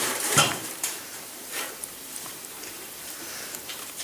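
Garlic cloves being handled on a plastic plate: a sharp knock just after the start, a couple of fainter clicks, then quiet room tone.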